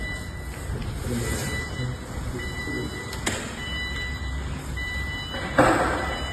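Electric wheelchair's hub motors running, a faint thin whine coming and going as it drives and turns, with a short louder rush of noise near the end.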